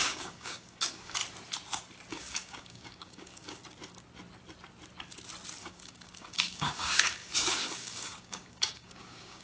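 Close-up eating sounds from biting, tearing and chewing a glazed braised pork knuckle: scattered short wet smacks and clicks that come thickest about six and a half to seven and a half seconds in.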